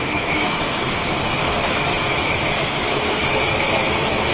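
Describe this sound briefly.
Tri-ang Hornby model trains running on the layout's track: a steady rumble of small wheels on rail with a constant high whine.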